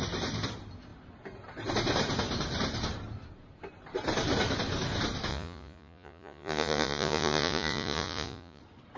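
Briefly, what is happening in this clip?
Intermodal freight cars rolling past close by, steel wheels on rail.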